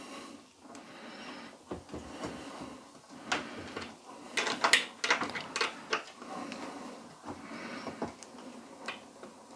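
Clicks and scrapes of a small T15 key turning a screw in a dishwasher's metal side panel, with a cluster of sharp ticks about four to six seconds in. The screw is stiff and hard to shift.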